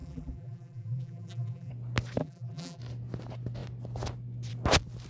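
Scattered sharp clicks and taps at irregular intervals, the loudest about four and a half seconds in, over a steady low hum.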